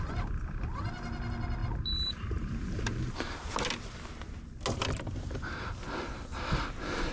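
Knocks and rubbing from rod and gear being handled on a fishing boat while a hooked fish is fought. A short high beep comes about two seconds in, and a run of evenly repeating pulses fills the last few seconds.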